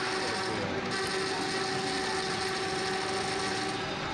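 Metal lathe running steadily, its motor and gear train giving a continuous mechanical whir with a few steady tones.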